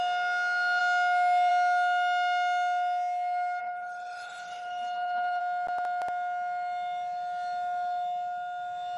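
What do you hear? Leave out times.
Federal Signal 2001-SRN electromechanical rotating warning siren sounding its steady full-alert tone. The pitch holds level while the loudness swells and fades as the horn turns toward and away.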